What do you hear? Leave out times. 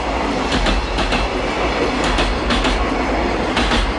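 JR Freight EH500 electric locomotive hauling a container freight train, approaching and growing steadily louder.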